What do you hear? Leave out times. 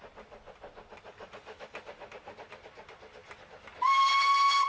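Two-foot-gauge steam locomotive Pedemoura hauling a passenger train, its exhaust chuffing in quick, even beats that grow louder as it approaches.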